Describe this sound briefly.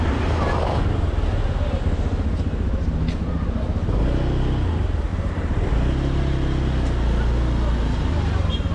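Motorcycle engine running at low revs in city traffic, picked up by a helmet-mounted camera with wind rumble, its pitch shifting slightly as the bike pulls along.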